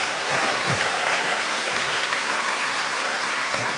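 A large audience applauding steadily, a dense even clatter of many hands clapping.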